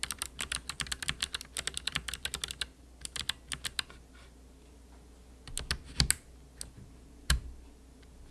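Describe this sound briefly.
Typing on a mechanical keyboard with Kailh BOX White switches, clicky switches with a click bar, so each keystroke gives a sharp click.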